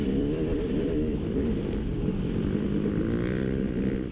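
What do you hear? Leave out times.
Dirt bike engine heard from the rider's own bike, revving up and down as it accelerates and shifts along a rough trail, with the pitch climbing and dropping several times.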